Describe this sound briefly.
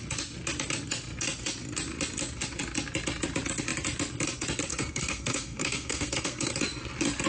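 Two Beyblade Burst spinning tops in a plastic stadium.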